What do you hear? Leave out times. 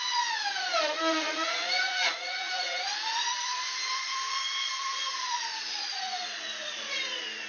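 Compact trim router running while routing plywood: a high whine whose pitch dips and recovers again and again as the bit takes load in the cut.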